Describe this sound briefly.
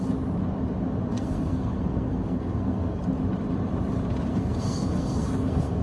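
Steady low hum of a car's engine and tyres heard from inside the cabin while driving slowly, with two brief swells of hiss.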